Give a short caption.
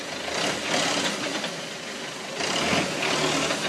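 Street traffic noise: vehicle engines and road noise that swell louder and fade several times.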